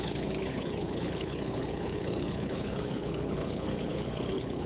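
Steady, loud drone of a ship's machinery running, with the even hiss of a fire hose jet spraying water.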